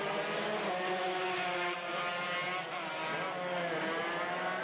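Yamaha RX-King two-stroke racing motorcycles, bored to 140 cc, running at race pace, several engines heard at once. Their pitch rises and falls as the riders roll off and open the throttle again.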